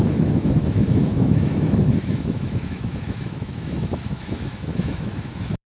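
Wind buffeting the microphone of a camera carried by a rider in a group of road cyclists, a low fluctuating rumble with a hiss above it; it cuts off abruptly near the end.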